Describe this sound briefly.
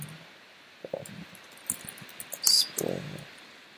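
Computer keyboard keys clicking in scattered, irregular keystrokes while code is typed.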